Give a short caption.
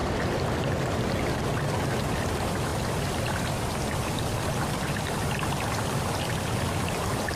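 Steady, even rushing hiss like rain or running water.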